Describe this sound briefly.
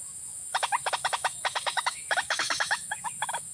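Watercock calls.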